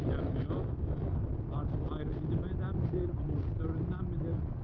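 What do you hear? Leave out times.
Steady, heavy wind noise buffeting the microphone of a motorcycle ridden at highway speed.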